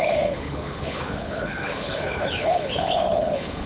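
Doves cooing, with one low coo at the start and another about three seconds later, while smaller birds chirp and whistle in the background.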